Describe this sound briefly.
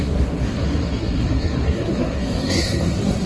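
Freight train cars (hoppers, gondolas, flatcars) rolling past close by: a steady rumble of steel wheels on rail.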